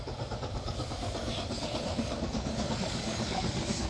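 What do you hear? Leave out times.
Canadian Pacific 2816, a 4-6-4 Hudson steam locomotive, and its train running past.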